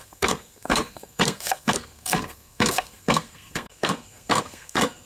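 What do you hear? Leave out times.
Kitchen knife chopping shallots on a thick wooden chopping block.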